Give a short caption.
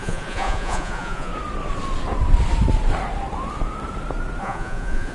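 Emergency-vehicle siren on a slow wail.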